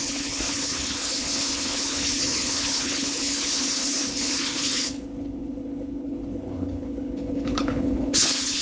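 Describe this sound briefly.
Gravity-feed spray gun spraying automotive clear coat onto wooden drawer fronts, hissing in passes.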